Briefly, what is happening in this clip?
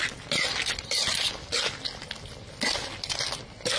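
Metal spatula scraping and clanking against a wok as crabs are stir-fried, the crab shells clattering, over a steady sizzle.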